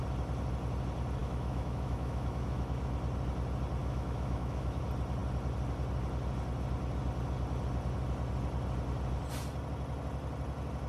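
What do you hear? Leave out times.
Semi-truck diesel engine running steadily at about 1500 rpm while its air compressor builds brake air pressure, heard from inside the cab.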